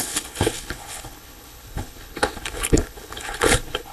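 Plastic shrink wrap being peeled and crumpled off a trading-card box: irregular crinkling and tearing, with a few sharp crackles, the loudest about three and a half seconds in.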